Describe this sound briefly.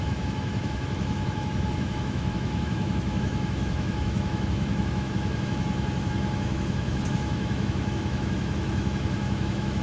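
Mercedes-Benz Citaro bus's OM 936 six-cylinder turbo diesel idling steadily at a standstill, with a steady high whine running alongside the engine note.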